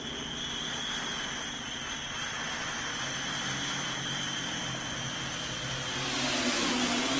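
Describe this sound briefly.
Y6 hexacopter's six electric motors and propellers, mounted in coaxial pairs, buzzing in flight with a steady high whine.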